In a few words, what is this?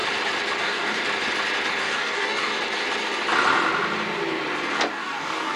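backhoe engine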